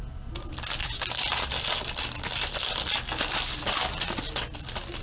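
Foil trading-card pack wrapper being torn open and crinkled by hand: a dense crackling that starts about a second in and stops shortly before the end.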